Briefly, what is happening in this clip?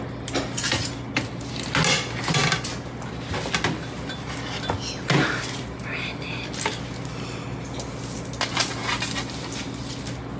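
Kitchen utensil clatter: metal tongs clicking and a foil-lined baking sheet knocking and scraping on the table as roasted green beans are served. A handful of sharp knocks.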